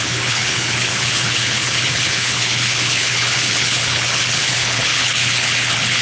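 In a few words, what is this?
model train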